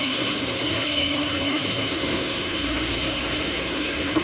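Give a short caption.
Electric hand mixer running at high speed, its beaters whipping eggs and sugar in a glass bowl into a thick, even mass; a steady motor whine.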